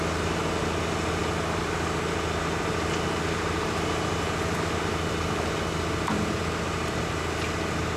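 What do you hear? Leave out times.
JCB Fastrac tractor's diesel engine running steadily.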